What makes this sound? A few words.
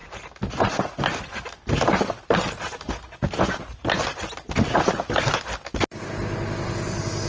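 laser cutter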